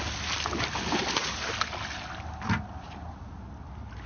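A hooked fish thrashing and splashing at the water's surface for about three seconds, with one sharp slap near the end of the splashing, then quieter water, over a steady low rush of spillway water.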